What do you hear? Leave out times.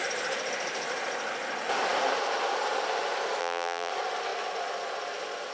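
A Gauge 1 live-steam model train running along its track.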